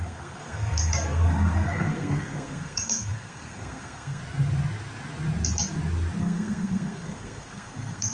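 Computer mouse button clicking four times, a couple of seconds apart, each a quick press-and-release double click, over a faint low rumble.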